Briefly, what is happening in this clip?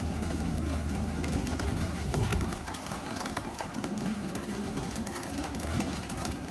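A boat's engine running with a steady low hum over a noisy rushing background.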